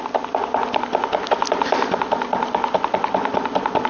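A mixing stick stirring clear casting resin in a plastic cup, clicking against the cup's side in a quick, even run of light taps, about five or six a second.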